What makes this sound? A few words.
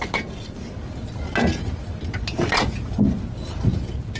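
bricks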